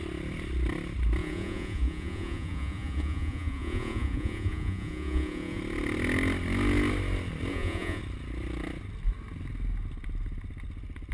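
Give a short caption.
Dirt bike engine running and revving under changing throttle, heard from the bike itself, with clatter and scraping from the rough trail.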